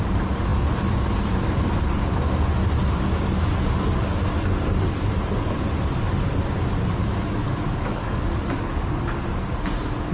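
Steady low rumble and hum of a running escalator and the mall's machinery. From about seven and a half seconds in, footsteps click on a hard tiled floor, roughly two a second.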